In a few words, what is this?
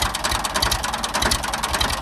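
tractor engine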